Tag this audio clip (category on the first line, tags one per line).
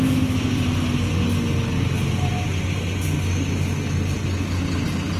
Sound effects > Vehicles
motor
vehicle
bus
drive
engine
driving